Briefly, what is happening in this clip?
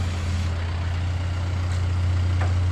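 John Deere 310SL backhoe loader's diesel engine running steadily while the hydraulics move the backhoe boom and bucket, with a few sharp metal clunks from the backhoe.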